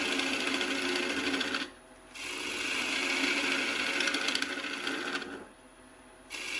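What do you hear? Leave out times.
Turning tool cutting spinning birch on a wood lathe: a steady scraping hiss, broken by several short pauses as the tool comes off the wood.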